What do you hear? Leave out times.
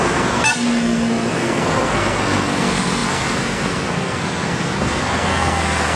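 Highway traffic going by: heavy trucks, a fuel tanker, cars and motorcycles passing one after another with engine and tyre noise that swells and fades with each pass.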